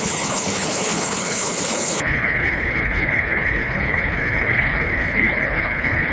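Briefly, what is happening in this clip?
Waterfall: white water rushing and splashing steadily as it cascades down over rocks.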